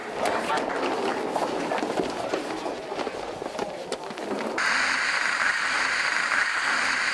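Crowd voices and scuffling as the best man is led out. About four and a half seconds in, this cuts suddenly to a loud, steady hiss of TV static.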